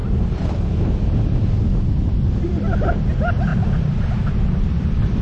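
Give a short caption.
Wind buffeting the microphone of a moving motorcycle: a loud, steady low rush.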